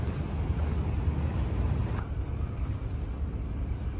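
Steady low rumble of vehicle noise; the higher hiss drops away about two seconds in.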